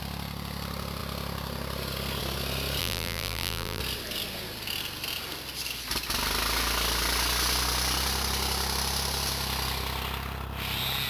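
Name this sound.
tractor engine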